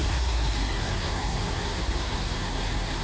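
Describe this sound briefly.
Diesel engine of a DAF CF recovery truck idling steadily at close range.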